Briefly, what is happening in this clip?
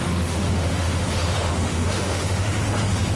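Freight wagons loaded with shipping containers rolling past close by: a loud, steady rumble of steel wheels on the rails under a constant low drone, with a few faint clacks.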